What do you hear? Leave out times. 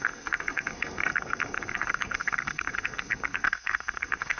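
Mountain bike descending a dirt forest trail: a constant rattle and clatter from the bike and the mounted camera over bumps and roots, many quick knocks, with tyre noise on the dirt underneath.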